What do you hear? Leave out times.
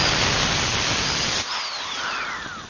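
Angle grinder cutting through a two-layer scrap radiator.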